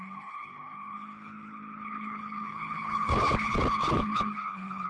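FSO Polonez with a 1.4 16-valve engine drifting, its rear tyres squealing steadily while the engine runs under load. A cluster of loud bursts of rough noise comes about three seconds in as the car slides close by.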